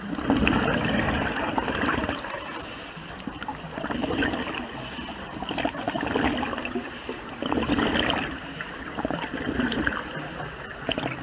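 Water bubbling and gurgling, swelling and fading every couple of seconds.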